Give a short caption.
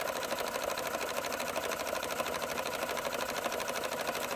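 1925 Bing toy live-steam engine running steadily at speed, driving its small dynamo, with a fast, even mechanical rhythm.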